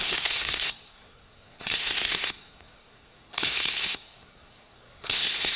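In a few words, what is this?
welding arc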